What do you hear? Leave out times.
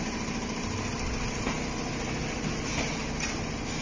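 Automatic dignity sheet (disposable medical underpad) machine running.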